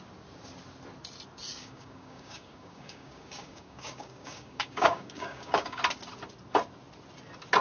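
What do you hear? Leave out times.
Hand tools on the exhaust manifold of a Nissan Altima 2.5L four-cylinder: scattered sharp metallic clicks and clinks.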